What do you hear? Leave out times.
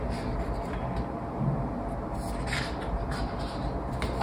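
Sketchbook pages being turned by hand: soft paper rustles and swishes.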